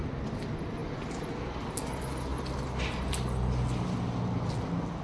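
Low engine hum of a motor vehicle running nearby, swelling in the middle and easing off near the end, over street ambience with a few light clicks and a brief rattle.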